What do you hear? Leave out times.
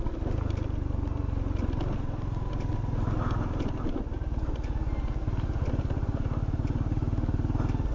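Honda Winner X 150 motorcycle being ridden, its single-cylinder engine running steadily under a heavy low rumble of wind on the camera microphone.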